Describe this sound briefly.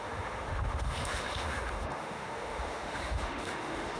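Fast-flowing river water rushing steadily past the bank.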